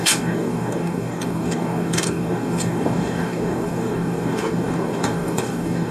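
Duct tape being handled to seal a box: a short, sharp rip of tape about a third of a second in, then scattered light rustles and ticks.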